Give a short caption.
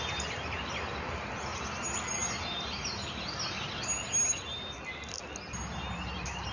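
Dawn chorus: many songbirds chirping and singing at once, with one short high call repeated over and over.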